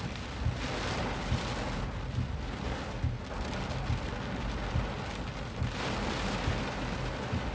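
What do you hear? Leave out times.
Heavy rain pelting the car's roof and windshield, heard from inside the cabin as a dense, steady downpour with a low rumble under it and many sharp individual hits.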